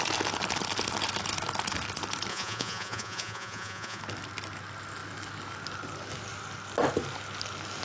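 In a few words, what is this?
frying pan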